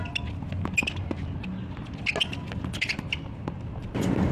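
Tennis rally on a hard court: sharp ball strikes and bounces, the loudest about a second in, mixed with short squeaks of sneakers on the court surface.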